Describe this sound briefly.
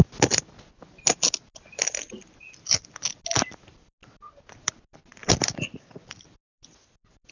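Handling noise: irregular scrapes, rubs and clicks of objects being moved close to a microphone.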